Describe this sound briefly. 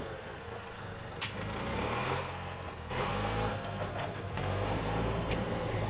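Golf cart engine running as the cart is driven, its pitch shifting up and down with the throttle.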